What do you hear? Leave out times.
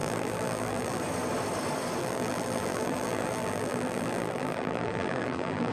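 Adcock & Shipley Bridgeport-type milling machine taking a cut along the top of a long round bar under table feed: a steady machining noise with a faint hum under it.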